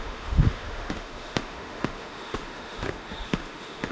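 Footsteps walking on a concrete path at a steady pace, about two steps a second.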